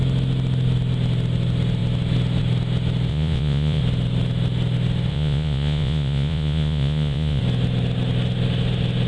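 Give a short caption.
Bellanca Super Viking's piston engine and propeller running at climb power just after takeoff, heard inside the cabin as a loud, steady drone.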